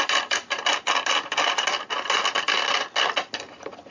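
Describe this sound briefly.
Metal desk clamp of a monitor stand clinking and rattling as its threaded clamp screw is turned by hand.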